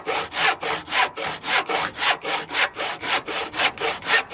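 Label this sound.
hand saw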